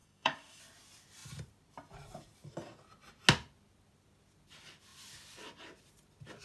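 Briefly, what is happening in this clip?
Wooden cutting boards handled on a kitchen counter: stretches of rubbing and scraping broken by sharp wooden knocks.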